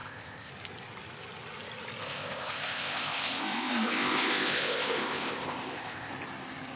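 RC model Sunseeker yacht's twin brushed 795 electric motors and propellers running at speed, with the hiss of its wake, as the boat passes close by. The sound grows louder, peaks about three and a half to four and a half seconds in, then fades as it moves away.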